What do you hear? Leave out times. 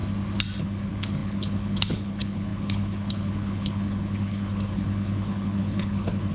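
A fork mashing avocado in a plastic bowl.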